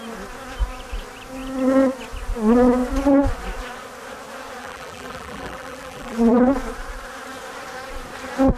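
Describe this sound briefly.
Honeybees buzzing loudly around an opened hive, single bees swooping close past with a buzz that rises and falls in pitch. A few sharp knocks come through along the way.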